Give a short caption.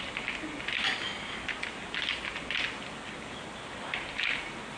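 Square-1 puzzle being turned and sliced fast, its plastic layers clicking and clacking in quick irregular bursts.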